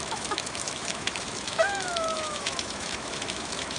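Steady heavy rain, with many small drop ticks, pattering down. About two seconds in, a single falling vocal cry lasts about a second.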